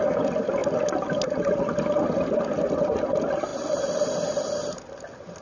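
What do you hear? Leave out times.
Scuba diver breathing through a regulator underwater.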